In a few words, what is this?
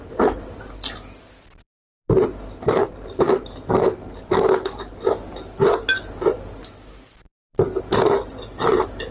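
chewing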